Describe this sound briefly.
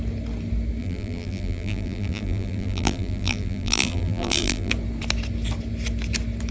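Hard plastic action figures being handled: scattered light clicks and taps as they are picked up, turned and set down, with a few sharper clacks. A faint steady hum runs underneath.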